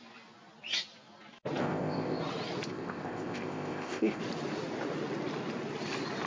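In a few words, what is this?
monkey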